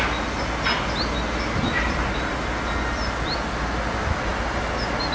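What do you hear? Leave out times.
Small birds chirping in short high calls over a steady low rumble.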